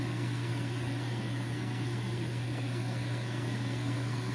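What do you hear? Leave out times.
A small motor running with a steady low hum and a faint hiss.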